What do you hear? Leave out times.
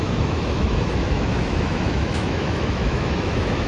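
Loud, steady rushing noise of wind buffeting the microphone, over the roar of a fast, swollen mountain river.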